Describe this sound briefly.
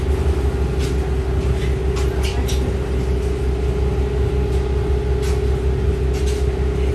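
Inside a Trolza-5265.00 Megapolis trolleybus: a steady electrical hum that holds one pitch, over a constant low rumble, with scattered clicks and rattles from the cabin.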